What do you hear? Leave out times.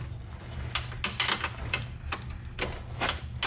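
Irregular clicking and clinking of hand tools working fasteners under a car.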